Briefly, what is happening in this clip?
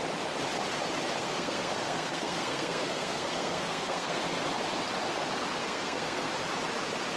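Spring-fed cascade and stream rushing and splashing over rocks.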